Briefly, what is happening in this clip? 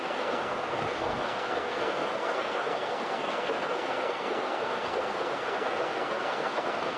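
Steady rushing of water pouring over or through a dam, a constant even noise with a faint low rumble now and then.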